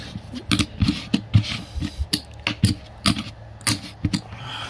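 Small metal trading-card tins and cards being handled and set down: about ten sharp, irregularly spaced clicks and taps.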